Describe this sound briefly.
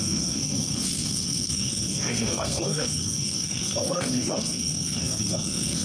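Crickets chirping in a continuous high trill with a faster pulsing band above it, while faint voices talk at times in the background.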